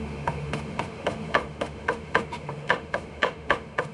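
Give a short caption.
A chef's knife slices a green bell pepper into strips on a plastic cutting board.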